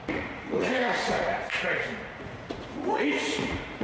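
Two loud bursts of voices calling out, with a few sharp smacks between them, typical of kicks and blocks landing in a sparring drill.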